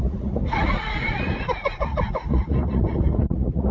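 Wind rumbling on the microphone, with a person laughing in a quick run of short 'ha' pulses about two seconds in.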